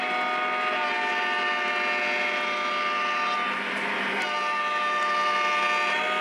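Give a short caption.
Onboard sound system of Lionel Legacy Union Pacific ES44 model diesel locomotives playing a steady diesel engine rumble.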